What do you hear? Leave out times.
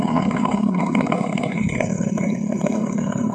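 Large two-stroke chainsaw, an assembled Stihl 070-type saw, idling steadily and not cutting.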